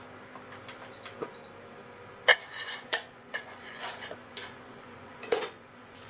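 A metal spoon clinking and tapping against a flat griddle pan as bread slices are laid on it: a handful of short, sharp clinks, the loudest about two seconds in.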